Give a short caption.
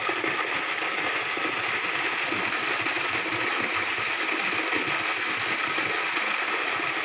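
A water pump's motor running steadily, with no change in pace.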